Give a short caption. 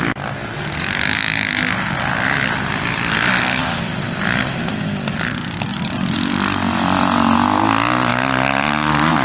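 Motocross dirt bike engines racing, revving up and down through corners and accelerations so the pitch keeps rising and falling.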